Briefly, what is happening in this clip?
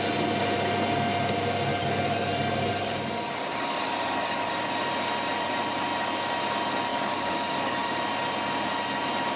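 Metal lathe starting suddenly and running steadily while a carbide-insert tool turns a stainless steel bar. The cutting and machine noise carries a steady whine.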